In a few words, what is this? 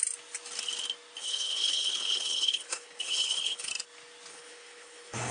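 whisk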